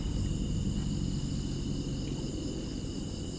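Chorus of night crickets and other insects trilling steadily, with a low, even background rumble underneath.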